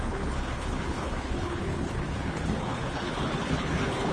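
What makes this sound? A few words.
traffic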